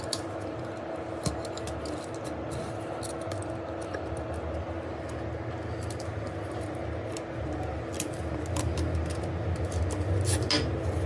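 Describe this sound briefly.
Small hand tools clicking and tapping on a smartphone's parts during a repair: a handful of sharp clicks.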